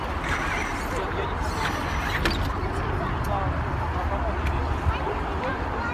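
RC rock crawler knocking against boulders, with a few sharp clicks and one louder knock about two seconds in, over steady outdoor noise and people's voices.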